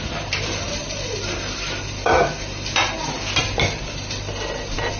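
A spoon clinking and scraping against a ceramic plate and pan as cooked vegetables are served: a handful of sharp clinks, the loudest about two seconds in, then several more over the next two seconds, over a faint steady hiss.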